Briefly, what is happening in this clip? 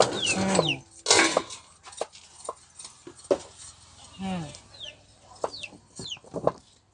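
Chickens clucking.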